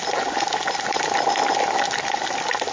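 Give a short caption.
Underwater reef crackle.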